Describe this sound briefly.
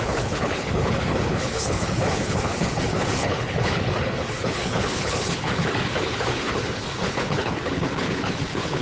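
Train running on the rails.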